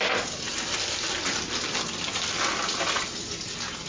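A sharp knock just after the start, then a kitchen sink tap running steadily.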